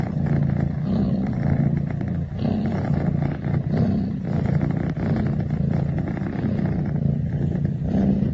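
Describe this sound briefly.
Domestic cat purring while being stroked: a continuous low purr that swells and eases in a steady rhythm.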